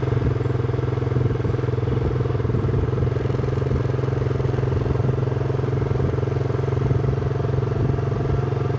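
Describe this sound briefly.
Engine of a moving vehicle running steadily at an even road speed, with road noise.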